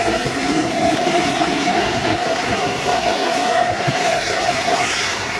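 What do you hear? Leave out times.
ICE 3 high-speed train pulling away from the platform, its electric traction drive whining as several tones together.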